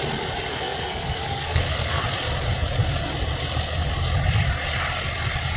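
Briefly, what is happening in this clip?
Inside a car driving through heavy rain: a steady low drone of engine and tyres on the wet road, under an even hiss of rain on the windshield and body.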